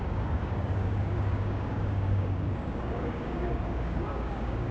neoscenes: stairs at Australia Square
Sydney NSW, Australia, 12 November 2009